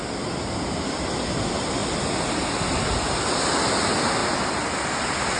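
Ocean surf breaking and washing up on a sandy beach, a steady rush that swells a little around the middle.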